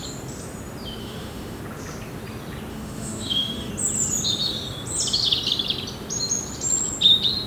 Poses, France - Blackbird
A blackbird is singing near a beautiful pathway.